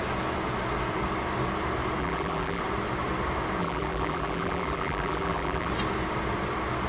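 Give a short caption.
Steady hum and hiss of a pan of cabbage and carrots cooking under a glass lid.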